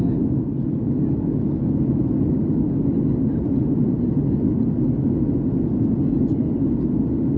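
Steady cabin noise of a Boeing 737-8200 (737 MAX 8) in cruise: an even, low drone of airflow and its CFM LEAP-1B engines.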